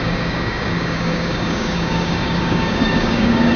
Ln., Jixiang St., Shulin Dist., New Taipei City - Traveling by train
Traveling by train, traffic sound
Sony PCM D50+ Soundman OKM II